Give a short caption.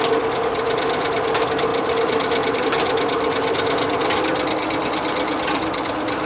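Steam-powered sawmill running.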